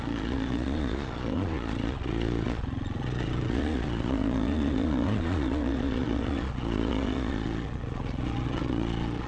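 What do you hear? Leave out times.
KTM 350 enduro motorcycle's single-cylinder four-stroke engine running continuously while ridden off-road, its note shifting with the throttle. Occasional knocks and rattles come from the bike over rough ground.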